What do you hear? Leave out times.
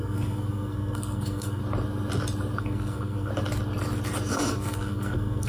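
A person chewing food, with faint small clicks of plastic forks on a plate over a steady low room hum.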